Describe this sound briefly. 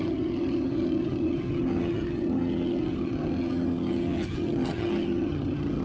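Enduro motorcycle engine running under constantly changing throttle, its pitch rising and falling as it is ridden off-road.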